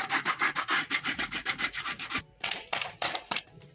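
Quick, even scraping strokes, about six a second, that stop about two and a half seconds in, followed by a few sharp taps.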